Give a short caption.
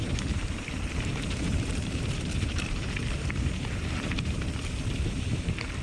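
Mountain bike rolling down a dirt forest trail: steady rumble of tyres on the ground and wind on the on-bike camera's microphone, with scattered sharp clicks and rattles from the bike.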